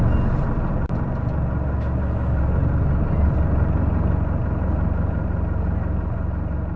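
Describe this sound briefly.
Detroit Diesel Series 50 8.5-litre diesel engine of a New Flyer D40LF transit bus running, heard close to the engine.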